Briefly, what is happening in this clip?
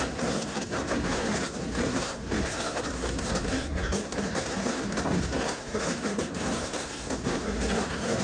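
SSI M85 dual-shaft shredder running steadily, with a dense continuous clatter of knocks and crunches.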